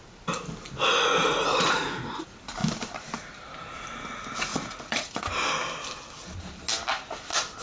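A woman's long, breathy, voiced exhale, then the rustle of paper book pages being leafed through, with several sharp page flicks near the end.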